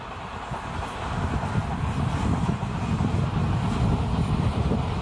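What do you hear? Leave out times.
Odakyu Line electric commuter train running past, a steady rumble of wheels on the track.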